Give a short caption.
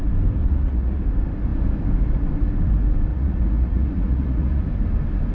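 Steady road noise of a car at highway speed: a low tyre and engine rumble under a constant hiss.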